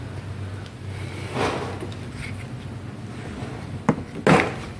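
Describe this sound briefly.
A few faint clicks from equipment being handled on a workbench.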